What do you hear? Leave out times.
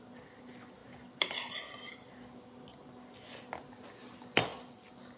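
Metal spoon clinking and scraping against a plate in scattered sharp clicks at irregular intervals, with soft chewing in between.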